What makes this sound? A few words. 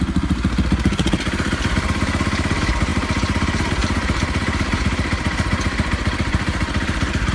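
motorcycle engine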